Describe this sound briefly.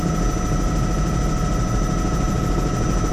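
Helicopter in flight: a steady heavy rumble of rotor and engine with constant whining tones over it, unchanging throughout.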